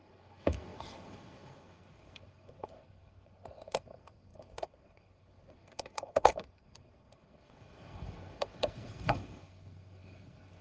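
Clear plastic sandwich box being handled and opened: groups of sharp plastic clicks and crackles, the loudest cluster a little past the middle, with a softer rustle near the end.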